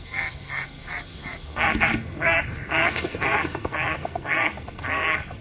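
Ducks quacking: a run of short quacks, quieter and evenly spaced at first, then louder and longer from about one and a half seconds in.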